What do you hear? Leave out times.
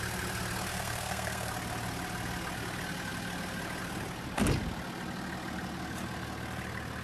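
Toyota Coaster's 1HZ 4.2-litre inline-six diesel idling steadily.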